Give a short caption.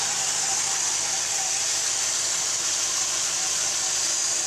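1955 Buick Century's 322 cubic-inch Nailhead V8 idling steadily, with a constant hiss over the engine note.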